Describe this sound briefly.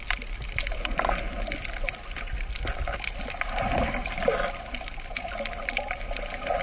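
Underwater sound through a GoPro camera's waterproof housing.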